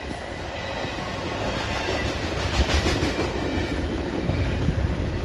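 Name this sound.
freight train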